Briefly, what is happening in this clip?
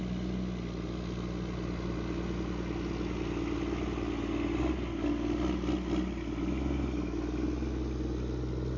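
Heavy diesel engine of logging equipment running steadily under work.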